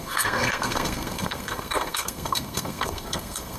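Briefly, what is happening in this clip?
Scattered metal clicks and clinks as a steel foot plate is fitted back onto the bottom of a drill-powered trailer jack.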